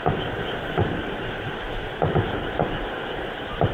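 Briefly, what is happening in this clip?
Fireworks crackling: scattered sharp pops, about fifteen at irregular intervals.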